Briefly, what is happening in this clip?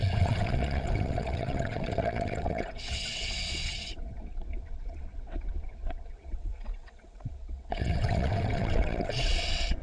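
Scuba diver breathing through a regulator underwater.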